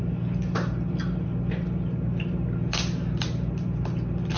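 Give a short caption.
Snow crab leg shells cracking and snapping as they are broken apart by hand, in scattered sharp cracks at irregular intervals.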